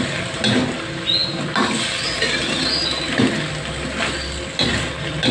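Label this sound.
wok stirring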